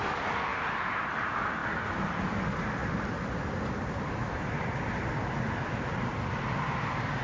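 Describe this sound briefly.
Boeing 777 jet airliners landing: a steady, loud rush of jet-engine noise during the runway rollout.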